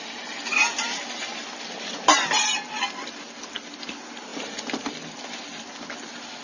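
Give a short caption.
Silicone spatula stirring thick, syrupy vermicelli in a pan on the stove.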